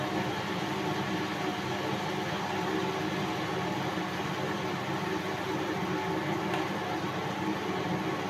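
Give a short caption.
Steady hum of a kitchen range hood fan.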